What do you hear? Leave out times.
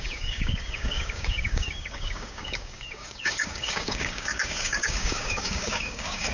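Loaded bullock cart drawn by a pair of oxen, rattling and knocking as it rolls.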